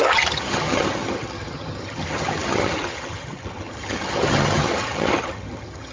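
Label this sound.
ocean waves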